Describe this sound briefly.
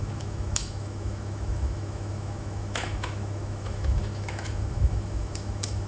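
About half a dozen sharp plastic clicks and light taps.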